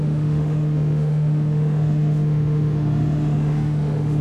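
A boat's motor running steadily at an even pitch, a loud constant drone with no change in speed.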